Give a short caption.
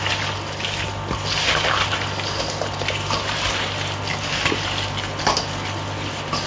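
Gloved hands squishing and rubbing a wet marinade into raw pork chops in a stainless steel bowl: irregular wet squelching and smearing.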